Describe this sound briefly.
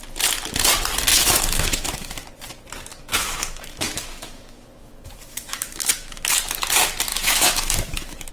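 Foil trading-card pack wrappers being torn open and crinkled by hand, in repeated crackly bursts with a couple of brief lulls.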